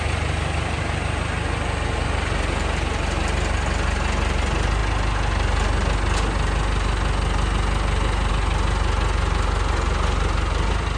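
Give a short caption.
Massey Ferguson 188 tractor's four-cylinder diesel engine running steadily at low revs.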